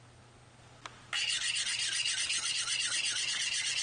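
A loud, fast rhythmic rasping rub, about eight strokes a second, starting about one and a half seconds in.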